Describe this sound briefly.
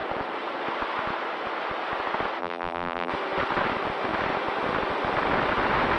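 Airflow rushing over a Volantex Ranger 1600 RC plane's onboard camera in flight, with the steady whine of its electric motor and propeller underneath.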